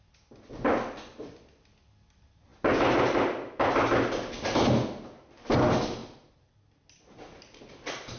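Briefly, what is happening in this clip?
A wooden door banged hard again and again.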